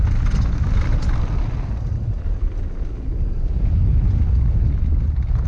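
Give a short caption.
Wind rushing over a helmet-mounted action camera's microphone during a fast mountain-bike descent, with the tyres crunching and clattering over loose gravel and rocks.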